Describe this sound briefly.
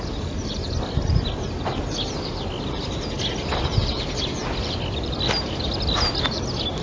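Small birds chirping and twittering over and over throughout, high-pitched and short, over a steady low background rumble, with a few faint taps and rustles.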